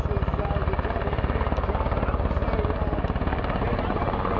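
HH-60 Pave Hawk helicopter flying low past, its main rotor beating in a loud, fast, even pulse.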